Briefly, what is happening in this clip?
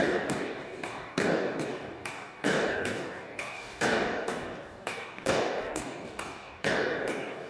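Pickleball rally against a wall with a Six Zero paddle.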